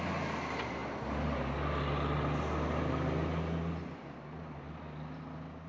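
Heavy truck driving past close by: diesel engine drone with tyre and road noise. It fades to a lower, more distant rumble about three and a half seconds in.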